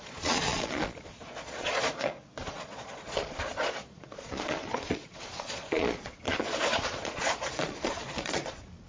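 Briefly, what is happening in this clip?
Folded cardstock pieces of an origami combination lock being handled: dry paper rustling, sliding and scraping, broken by many short taps and clicks in an irregular run.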